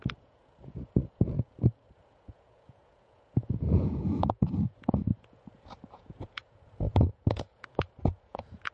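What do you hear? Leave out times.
Screech owl and owlets shifting about inside a wooden nest box: irregular taps, knocks and scratchy scuffling of feathers and claws on wood.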